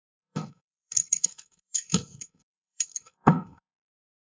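Sealed trading-card hobby box being handled and its plastic shrink-wrap cut with a box cutter: about five short scrapes, crinkles and clicks, each separate from the next.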